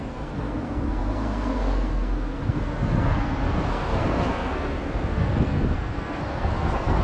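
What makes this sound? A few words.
traffic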